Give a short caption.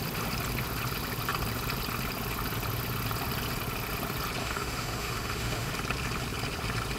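Steady trickle of water running into shallow field water.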